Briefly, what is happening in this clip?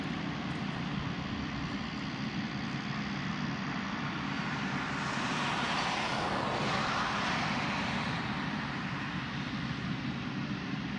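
Fairchild SA227-AC Metro III's twin Garrett TPE331 turboprop engines running as the aircraft taxis.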